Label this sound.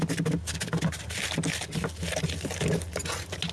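slime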